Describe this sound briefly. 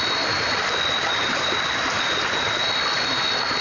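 Dense chorus of night insects.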